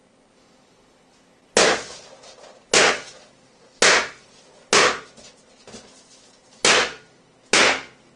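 Balloons burst one after another with a skewer: eight sharp pops about a second apart, starting about one and a half seconds in, one of them near the end smaller than the rest.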